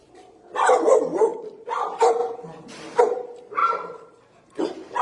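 Shelter dogs barking in their kennels: a string of about five barks or bark clusters, a second or less apart.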